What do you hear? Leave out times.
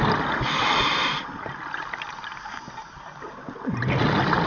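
Scuba diver breathing through a regulator underwater.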